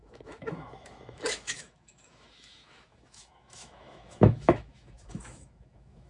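A hand staple gun being reloaded and handled: a few sharp metal clicks about one and a half seconds in, then two heavier knocks a little after four seconds as the gun comes down on the wooden board.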